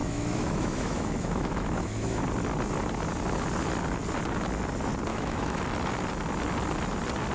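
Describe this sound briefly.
TVS Raider's 125 cc single-cylinder engine pulling away hard.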